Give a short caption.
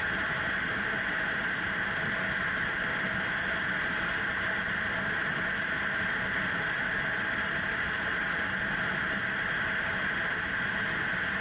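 Kawasaki Ninja 300's parallel-twin engine running at a steady speed while riding, with a steady rush of wind and road noise at the camera; no revving or gear changes.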